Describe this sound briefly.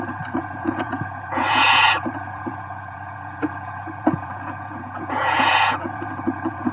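Barn owl chicks giving rasping, hissing snore calls.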